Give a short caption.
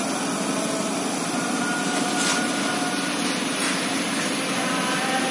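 A large fire burning through a building's roof: a steady rushing noise with a few faint cracks.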